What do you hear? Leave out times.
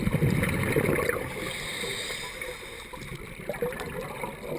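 Scuba breathing through a regulator underwater.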